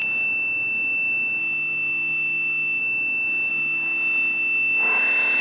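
Steady continuous beep of a multimeter's continuity tester: the smoke detector's normally open alarm relay has closed on detecting smoke. Near the end a rush of breath is blown across the ionization chamber to clear the smoke.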